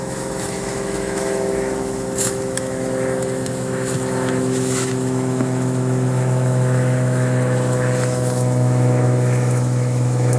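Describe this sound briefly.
Steady drone of an engine or motor, a constant hum with several held tones that drift slightly.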